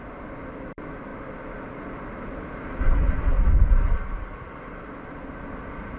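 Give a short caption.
A car driving along a paved road: steady road and tyre noise.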